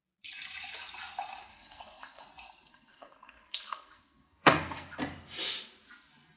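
Liquid poured into a mug at a kitchen table, with a sudden loud clunk about four and a half seconds in and two shorter knocks near the end as things are set down.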